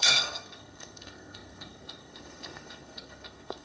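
A metal fork clinks once, sharply, against a ceramic bowl with a short ring, then faint small ticks of cutlery.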